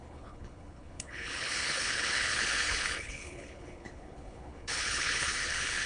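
Breathy hiss of a person vaping on a Little Boy rebuildable dripping atomizer with a 0.32-ohm single coil, drawing on it and blowing out vapour. There are two stretches: one about two seconds long starting a second in, and a shorter one of just over a second starting about four and a half seconds in. Each starts and stops sharply.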